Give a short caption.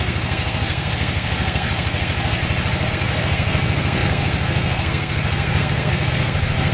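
Vertical band sawmill running steadily, its band blade cutting lengthwise through a log, over the even drone of the motor that drives it.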